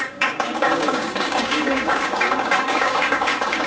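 Audience applauding: many people clapping in a dense, steady stream.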